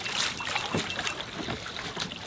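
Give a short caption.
Water splashing and rushing against a kayak on the move, with irregular sharper splashes throughout.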